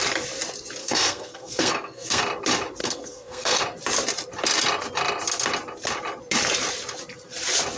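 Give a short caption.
A utensil knocking and scraping against a plastic mixing bowl in quick, irregular strokes as food is mixed by hand, over a faint steady hum.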